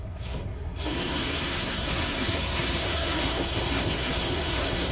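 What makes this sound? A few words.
cordless drill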